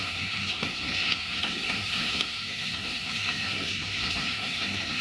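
Sliced onion sizzling steadily as it fries in hot oil and ghee, stirred with a wooden spatula that gives a few light scrapes and knocks against the pot.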